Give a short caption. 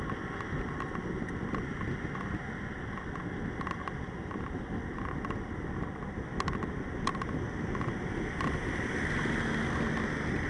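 Steady wind rush on a bike-mounted action camera's microphone, with tyre and road noise from a tandem bicycle rolling at speed on asphalt.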